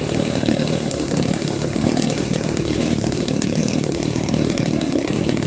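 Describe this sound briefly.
Echo CS5000 two-stroke chainsaw idling steadily at one even speed after a cleaning and tune-up, running quietly through its stock muffler.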